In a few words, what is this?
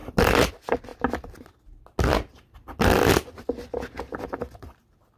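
playing cards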